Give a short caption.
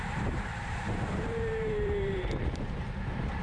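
Steady rush of wind noise on the microphone of a bicycle rider's camera at race speed, heaviest in the low end.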